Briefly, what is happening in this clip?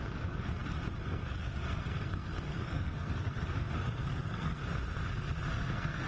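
Loud, steady roar of freefall wind rushing over a skydiver's helmet-camera microphone.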